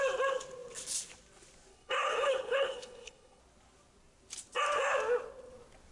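An animal calling three times, each call drawn out for about a second with a wavering, quavering pitch, a couple of seconds apart.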